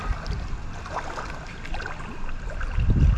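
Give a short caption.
Shallow sea water sloshing and lapping at the shore.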